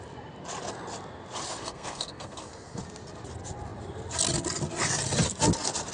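Thermocol (polystyrene foam) sheets being handled and rubbed together, with scraping and rubbing noises that grow louder from about four seconds in.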